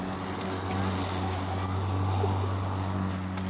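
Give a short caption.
Cordless electric push lawn mower running with a steady hum.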